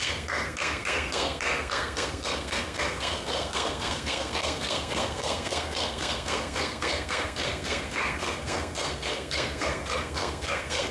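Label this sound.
clicks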